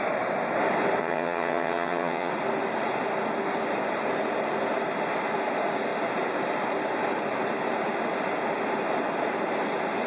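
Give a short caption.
Airbus A380-800's four Engine Alliance GP7200 turbofans running close by at low thrust.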